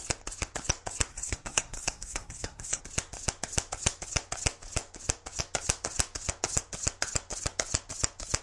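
A tarot deck shuffled overhand by hand: a steady run of quick card snaps and slaps, several a second.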